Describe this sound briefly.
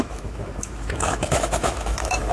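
Crumbly white snow ice being bitten and chewed close to the microphone: a dense, continuous run of crisp crunches, one bite after another.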